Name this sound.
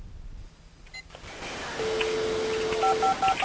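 telephone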